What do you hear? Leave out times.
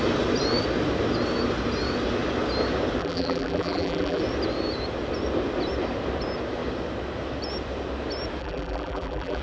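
Double-stack intermodal container well cars rolling past on the rails with a steady rumble and clatter of wheels.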